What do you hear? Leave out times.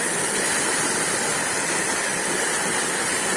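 Powerful flow of muddy water gushing from a full pipe outlet and churning into the creek: a steady, even rush of water. The flow is flushing accumulated silt out of the stream channel.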